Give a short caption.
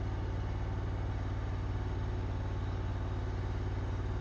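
Steady, unchanging low drone of a running motor.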